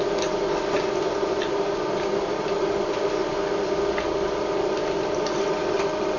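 Steady hum of room tone with faint, light ticks about every half second.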